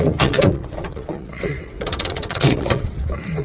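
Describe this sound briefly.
A ratchet and spanner working rusted tow-bar bolts.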